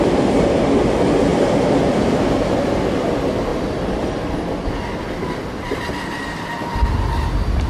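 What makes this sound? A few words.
train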